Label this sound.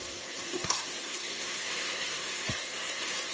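running water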